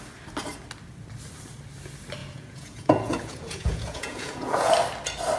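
Tabletop handling sounds: a few light clicks, then two knocks as a small tin cup of paper lots is picked up and set down, followed by paper rustling as a rolled-up lot is unrolled.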